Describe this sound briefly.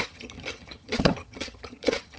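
A person biting and chewing crunchy food close to the microphone: crisp crunches and wet chewing.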